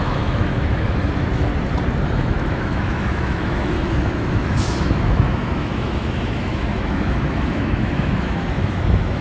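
Steady city-street traffic noise: the continuous rumble of vehicles passing on a busy avenue, with a short sharp hiss about halfway through.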